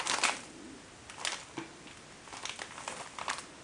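Plastic biscuit packaging crinkling as it is handled, in several short rustles: one at the start, one about one and a half seconds in, and a run of them over the last second and a half.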